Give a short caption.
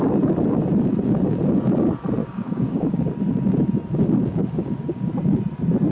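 Wind buffeting the microphone throughout, with brief high bird chirps.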